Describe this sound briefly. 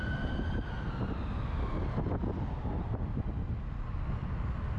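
Steady wind rush and road noise while riding through traffic.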